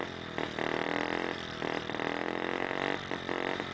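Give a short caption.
Small split-cycle two-stroke model engine running steadily.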